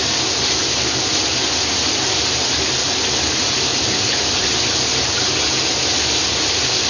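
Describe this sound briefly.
Water spraying from the body-jet heads of a vertical shower spa panel and splashing on the tiled wall.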